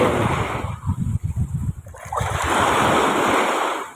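Shallow seawater washing in two swells of rushing noise, about two seconds apart, with wind buffeting the microphone in between.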